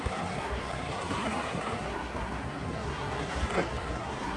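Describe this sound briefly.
Steady noise of flowing river water, with a low rumble underneath.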